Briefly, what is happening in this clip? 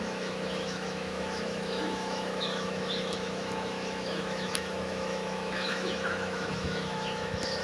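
Background ambience.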